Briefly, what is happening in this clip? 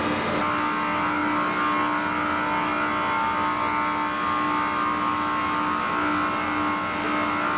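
Aircraft tow tractor's engine running steadily as it tows an F-35B.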